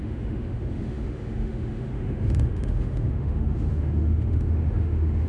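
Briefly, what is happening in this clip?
Car engine and road noise heard from inside the cabin while driving.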